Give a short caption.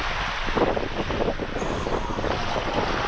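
Sea waves washing onto a sandy beach, with wind buffeting the microphone.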